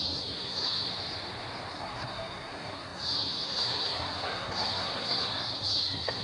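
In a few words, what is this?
animal calls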